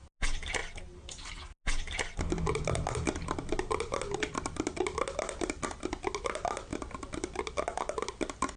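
Close-miked ASMR trigger sounds: a dense run of crisp clicks and crackles right at the microphone, with a low rumble under it. It starts after a couple of brief cuts and stops abruptly near the end.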